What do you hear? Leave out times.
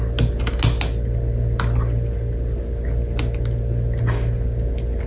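Flathead screwdriver driving the screws of a Legrand L21-30C connector's housing, giving irregular small clicks and scrapes as the screws are tightened, over a steady low hum.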